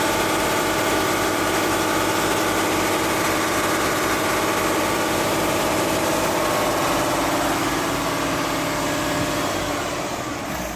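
Mercedes-Benz OM 470 LA Euro 6 inline six-cylinder diesel engine of an Actros MP4 truck idling steadily. The sound drops in level over the last second or so.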